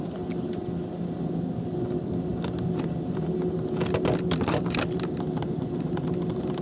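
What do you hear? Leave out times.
Screws being driven by hand into the plastic driver door trim panel of a 2013 Honda Fit, giving scattered small clicks and creaks of screwdriver and plastic trim.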